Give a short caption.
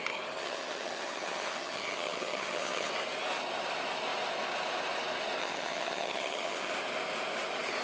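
Hot-air heat gun blowing steadily, shrinking heat-shrink sleeving over freshly soldered power-cord joints.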